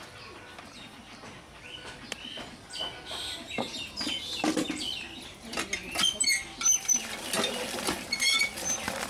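Cast-iron hand pump being worked: the handle squeaks and clanks with each stroke while water splashes into a steel bowl, loudest from about five and a half seconds in.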